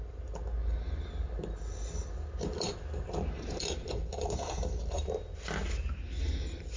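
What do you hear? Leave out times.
Small window-handle parts, the die-cast metal housing and a plastic gear piece, clicking and clinking as they are handled, pulled apart and set down on a wooden workbench. A handful of sharp, irregular taps with a light metallic ring.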